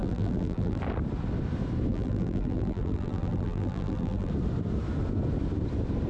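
Wind buffeting the microphone of an action camera on a moving bike, a steady loud rumble with road noise underneath.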